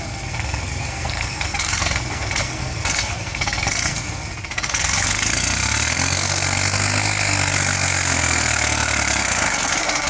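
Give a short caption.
Kubota farm tractor's diesel engine working as its front dozer blade pushes soil, the engine note rising and falling again and again as it revs under load.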